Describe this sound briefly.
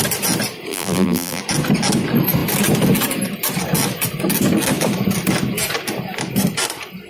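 A vehicle's engine running as it drives slowly over a rough, rutted dirt track, with irregular knocks and rattles from the body and suspension jolting over the bumps.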